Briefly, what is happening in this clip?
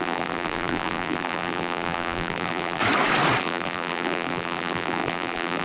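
Small creek's water trickling and running, a steady, even rush of water.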